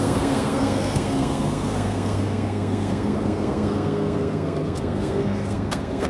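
Steady hum of a motor vehicle's engine running, with road traffic noise and a few faint clicks near the end.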